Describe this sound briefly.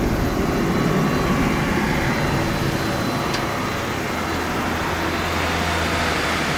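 Boeing 767-300 freighter's twin jet engines at low taxi thrust, heard from a distance as a steady rumble and hiss.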